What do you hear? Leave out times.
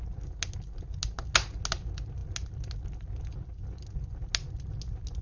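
Wood fire burning in a fireplace: sharp, irregular crackles and pops over a steady low rumble.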